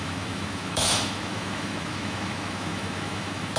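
Hammer blows on hot steel held on an anvil during axe forging: two single strikes nearly three seconds apart, each a sharp clank with a brief ring.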